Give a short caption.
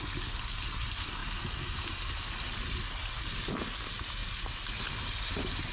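Food frying in hot oil in a wide pan over an open wood fire: a steady sizzle, with a few sharp crackles scattered through it.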